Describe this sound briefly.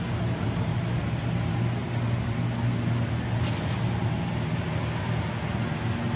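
Steady rush of a paint booth's ventilation fans with a low hum.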